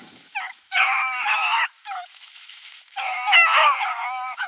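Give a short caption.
A pack of young rabbit hounds baying on a rabbit's scent trail.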